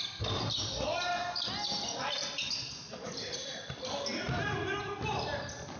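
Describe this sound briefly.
A basketball dribbled on a hardwood gym floor during play, with players' and coaches' voices echoing around the hall.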